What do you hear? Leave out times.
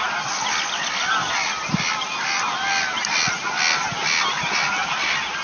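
A large flock of geese honking in a dense, continuous chorus over a wetland.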